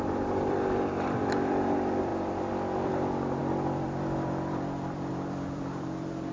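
Boat's outboard motor running steadily, a hum of even, unchanging pitch.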